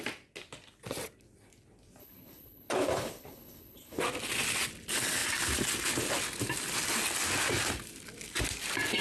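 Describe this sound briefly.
Plastic wrapping and bubble wrap crinkling and rustling as wrapped parts are handled and pulled out of a cardboard box, in fits and starts, with a few sharper handling knocks.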